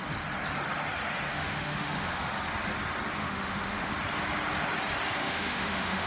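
Garbage truck's diesel engine running steadily, with a car driving past on the wet road, its tyre noise growing toward the end.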